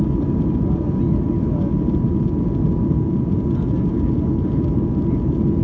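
Steady roar of a Boeing 737-800's CFM56 jet engines and rushing airflow heard inside the cabin as the airliner climbs out after takeoff, with a thin steady whine above it.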